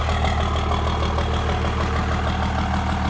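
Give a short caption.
Dodge pickup's 12-valve Cummins straight-six diesel through a straight-pipe exhaust, running steadily.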